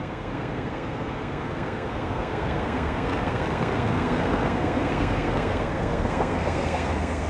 Berlin: Vermessungspunkt Friedel- / Pflügerstraße - Klangvermessung Kreuzkölln ::: 07.07.2012 ::: 01:18
7 July 2012, 01:18